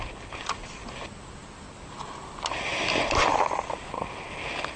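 Fishing rod and reel being cast and handled: a sharp click about two-thirds of a second in, another a little over two and a half seconds in, then a short, louder burst of clattering handling noise just after three seconds.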